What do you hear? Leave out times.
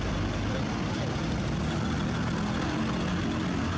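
Heavy diesel road-milling machinery and trucks running together in a loud, constant low drone under a steady roar.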